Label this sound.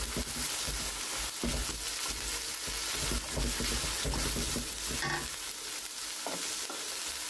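frying onions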